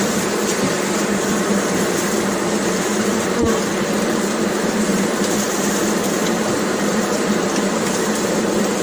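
Honeybee colony buzzing steadily in an opened hive, with a single sharp knock about three seconds in.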